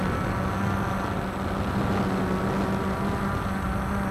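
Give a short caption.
Walkera QR X350 Pro quadcopter's electric motors and propellers whirring steadily as it hovers and drifts, heard from its onboard camera; the pitch wavers slightly as the motor speeds adjust.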